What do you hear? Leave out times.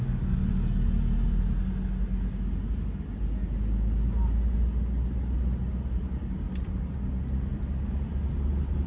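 Steady low rumble of a car driving through city traffic: engine and tyre noise that swells slightly now and then with speed.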